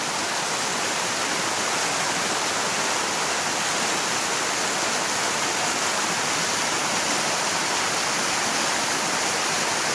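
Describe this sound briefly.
Waterfall cascading over rock ledges, a steady rushing of falling water.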